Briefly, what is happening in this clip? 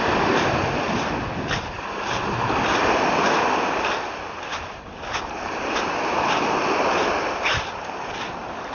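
Small Black Sea waves breaking and washing up a shingle beach.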